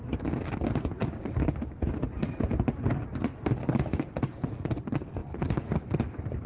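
Aerial fireworks display at its height: a rapid, unbroken barrage of bangs and crackling from many shells bursting at once.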